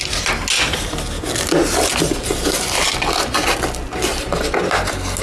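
Cardboard shipping box being opened by hand: the packing tape is slit with a cutter and the flaps are pulled and folded back, giving irregular scrapes, taps and rustles of cardboard and tape.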